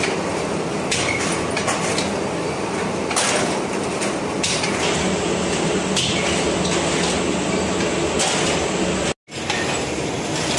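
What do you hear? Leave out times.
Automatic lavash bread machine running: the dough-sheeting rollers and chain-and-sprocket drive make a steady mechanical rumble, with frequent irregular metallic clicks and knocks.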